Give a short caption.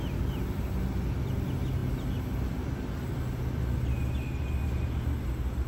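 Sydney Trains Tangara electric multiple unit pulling out of the station, with a steady low rumble of wheels and traction running as it moves away along the track.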